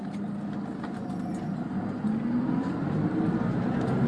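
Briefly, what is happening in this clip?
Bus engine heard from inside the passenger cabin, getting louder as the bus gathers speed, its pitch rising and dipping a few times.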